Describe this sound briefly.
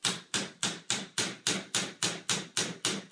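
Small hammer tapping a punch to drive the rear roll pin out of a rifle trigger guard.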